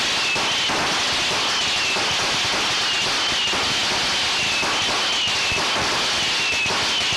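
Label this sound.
firecrackers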